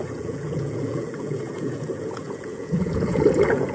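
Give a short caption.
A scuba diver breathing through a regulator underwater.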